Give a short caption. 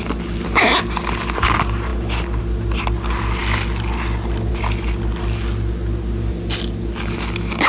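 Hands handling two avocado-shaped zippered pouches and tipping glitter and sprinkles out of one into a glass dish of glue. Irregular rustles and scrapes.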